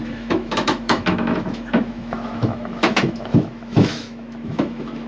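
Irregular wooden knocks and clatter, about ten sharp strikes, of galley fittings being handled and taken apart.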